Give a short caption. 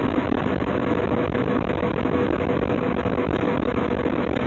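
John Deere S670 combine running steadily while harvesting wheat.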